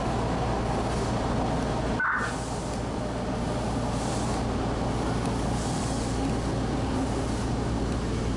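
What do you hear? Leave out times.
Bombardier T1 subway train running through a tunnel, heard from inside the car: a steady, loud rumble of wheels on rail and running gear.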